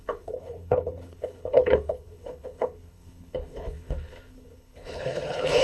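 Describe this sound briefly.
Cordless drill-driver driving screws to lock a wooden blank onto a plywood jig table.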